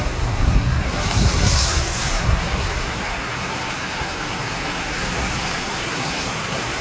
Queens Cres, Kingston, ON, Canada - Outside Leonard Hall
Please refer to the audio file for names of the location and the recordist. This soundscape recording is part of a project by members of Geography 101 at Queen’s University.